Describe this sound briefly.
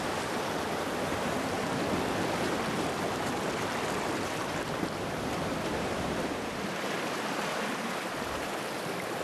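Waterfall plunging into a rock pool, a loud steady rush of water.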